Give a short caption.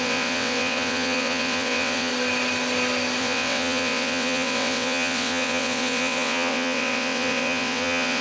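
CNC milling machine spindle running with a steady high whine while a thread mill cuts a thread into a metal workpiece.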